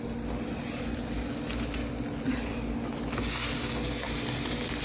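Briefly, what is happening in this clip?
Pot of sinigang broth simmering and bubbling on a stovetop, with a faint steady hum.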